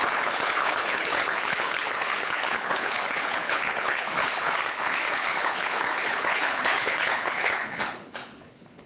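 Audience applauding, many hands clapping steadily, dying away about seven and a half seconds in.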